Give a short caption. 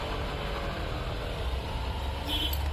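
Street traffic rumbling steadily, with vehicle horns honking several times.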